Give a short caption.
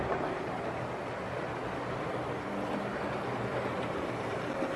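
Wrenn OO-gauge West Country model locomotive hauling nine coaches around the layout: a steady rumble of the motor and the wheels running on the rails.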